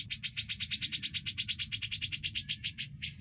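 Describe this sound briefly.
Songbird's sharp besetan.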